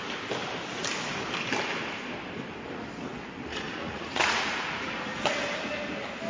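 Ice hockey play in an echoing rink: skates hissing and scraping on the ice, broken by about six sharp clacks and knocks of sticks, puck and boards, the loudest a little past the middle.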